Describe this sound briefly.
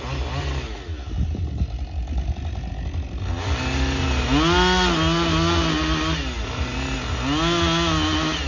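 Two-stroke chainsaw cutting into wood.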